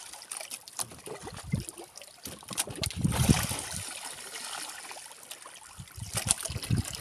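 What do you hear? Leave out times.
Water lapping and splashing against the side of a small wooden fishing boat.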